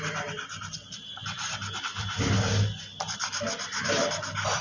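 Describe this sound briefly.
Colouring strokes on paper: a pencil or crayon rubbed rapidly back and forth to fill in a drawing. The strokes come in runs broken by short pauses, with a few soft bumps of the paper or hand.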